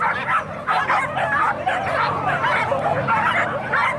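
A pack of boar-hunting dogs yelping and baying over one another, many high yelps overlapping with hardly a pause.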